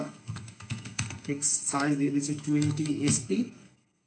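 Typing on a computer keyboard: a run of quick keystroke clicks as a line of code is entered.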